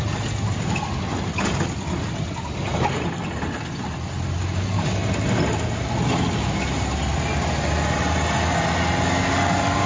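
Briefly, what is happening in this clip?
Angkot minibus engine running while under way, heard from inside the vehicle, its pitch rising and falling as the speed changes.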